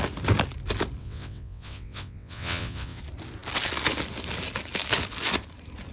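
Clear plastic wrapping crinkling as a wrapped flat wooden piece is handled and turned over. It comes in irregular bursts, with a longer, denser stretch about three and a half seconds in.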